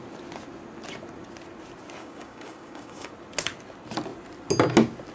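Scissors cutting through the stiff plastic outer pouch of a military MRE: scattered small snips and clicks, then a louder, brief rustle of the plastic near the end.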